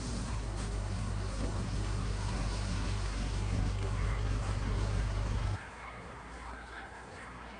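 Outdoor town ambience with a loud, steady low rumble that drops away suddenly about five and a half seconds in. It leaves quieter background noise with faint, short high chirps.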